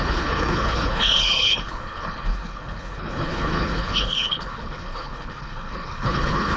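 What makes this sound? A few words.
go-kart engine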